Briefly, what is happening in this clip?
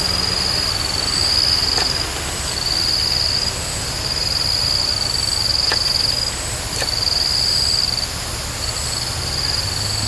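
Insects trilling in a steady chorus: a high buzz that pulses on and off.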